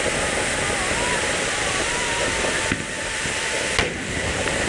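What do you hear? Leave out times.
Aerial fireworks display.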